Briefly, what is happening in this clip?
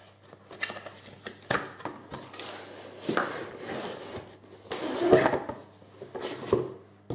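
Cardboard graphics-card box being opened and handled: the black inner box slides against its outer sleeve with rubbing and scraping, and there are a few short knocks of cardboard on the table.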